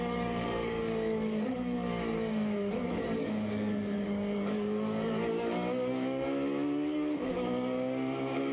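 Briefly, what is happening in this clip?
Ferrari GT race car's V8 engine heard from inside the cockpit at speed on track. The revs repeatedly climb through the gears, drop quickly at each gear change and fall away under braking before rising again.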